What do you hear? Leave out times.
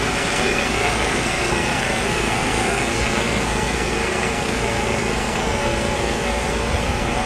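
Steady drone of a small motor running.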